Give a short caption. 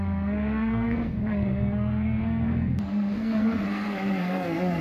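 Rally car engines at full throttle, the revs climbing and dropping again and again with gear changes and lifts for the corners.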